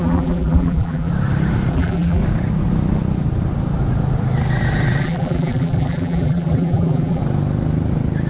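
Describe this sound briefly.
Techspeed P1000 racing kart's engine running hard at racing speed, heard from a helmet-mounted camera.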